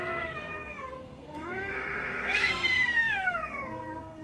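Two tomcats caterwauling at each other in a standoff: long, drawn-out yowls that waver up and down and overlap. The loudest, about halfway through, climbs high and then slides down into a lower, continuing wail.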